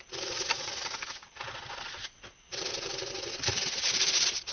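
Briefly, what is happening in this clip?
Sandpaper held in the hand, without a sanding block, rubbing back and forth over the first coat of body filler on a van roof in a string of strokes.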